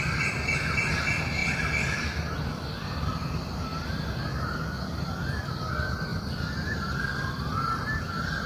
Soundscapes > Nature
Asian Koel in Nature – Smartphone Recording (Wind & Traffic Background)
Asian Koel (Cuckoo) bird singing clearly in the morning. Recorded via smartphone in a real natural environment. The audio captures authentic outdoor textures, including subtle background birds, light wind hitting the microphone, and faint traffic noise from a distance.